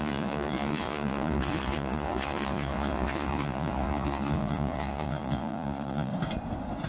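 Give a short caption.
Narrow-gauge steam train running past close by, its wheels clicking over the rail joints.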